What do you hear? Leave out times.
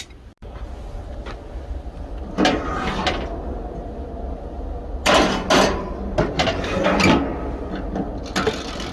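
Hardness-tester file scraped in a quick run of short rasping strokes along the edge of a freshly quenched steel knife blade, testing how hard the steel is. After a break, a steady low hum with several louder clattering knocks.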